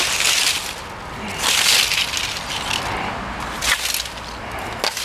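Rustling and crackling of leafy vines and grass being pushed aside and pulled at, in two longer bursts, followed by a couple of short sharp clicks near the end.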